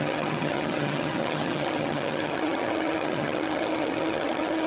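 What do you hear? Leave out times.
Level crossing warning alarm sounding one steady, unbroken tone while the barriers are down, warning that a train is approaching.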